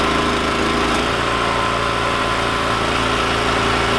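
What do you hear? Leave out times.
Gas engine of a Wolfe Ridge hydraulic log splitter running steadily, its note shifting several times as the ram pushes logs through the splitting wedge.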